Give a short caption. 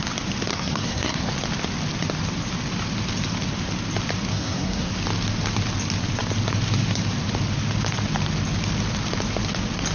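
Outdoor background noise: a steady low rumble with many scattered sharp ticks and pops throughout.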